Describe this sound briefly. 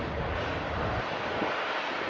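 Boeing 747-400F freighter's four jet engines running loud during the landing roll.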